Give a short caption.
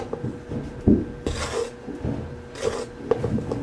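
Plastic measuring teaspoon scooping powdered herbs from a cardboard canister and tipping them into a plastic bowl: several short scrapes with light clicks and taps of plastic on plastic.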